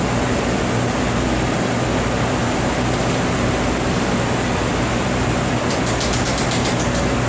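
Steady room noise: an even hiss of ventilation with a low hum under it. About five and a half seconds in comes a quick run of faint, high ticks lasting about a second.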